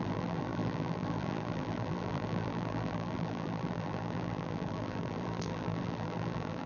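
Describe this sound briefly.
Steady hiss and bubbling of oil around a bread-wrapped ice cream ball deep-frying in a saucepan, over a low steady hum.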